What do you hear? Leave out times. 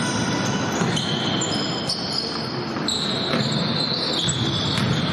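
Basketball game on a wooden gym floor: the ball bouncing as it is dribbled, players' running footsteps and high squeaks of their shoes, echoing in the large hall.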